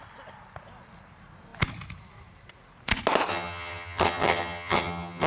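Aerial firework shells bursting overhead: a single sharp bang just before two seconds in, then a quick run of bangs from about three seconds on, some close together in pairs.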